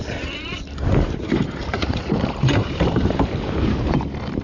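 Irregular knocks and handling clatter on an inflatable fishing raft's metal frame, over a low steady rumble.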